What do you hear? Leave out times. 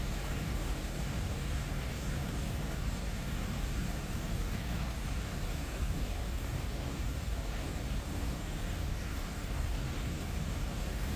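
Engine and road noise inside a moving bus's cabin, a steady loud drone.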